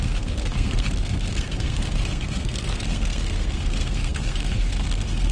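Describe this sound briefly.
Car driving on a wet road in the rain, heard from inside the cabin.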